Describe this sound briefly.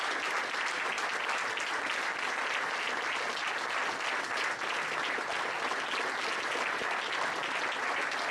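An audience applauding, steady and loud, many hands clapping at once.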